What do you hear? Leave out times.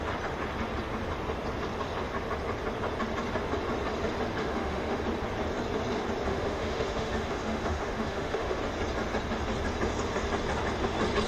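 BR Standard Class 9F 2-10-0 steam locomotive working hard with a goods train, its rapid exhaust beats and running gear on the rails growing steadily louder as it approaches.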